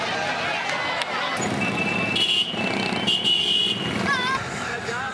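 Loud street crowd noise with many voices mixed with traffic. About one and a half seconds in, a high steady horn-like tone sounds twice, the second time about a second later.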